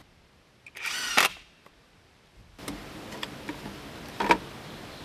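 Cordless drill run in one short burst about a second in, its pitch rising as it drives a screw into a wooden batter board. A few light clicks and a short knock follow later.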